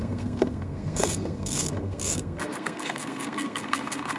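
Hand ratchet with a 7 mm socket clicking as it turns in the screws holding the plastic instrument cluster bezel. A few scratchy strokes come first, then a fast run of clicks through the second half.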